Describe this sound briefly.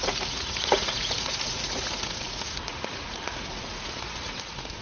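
Anchovies sizzling as they fry in oil in a pan: a steady hiss that cuts in and out in several stretches.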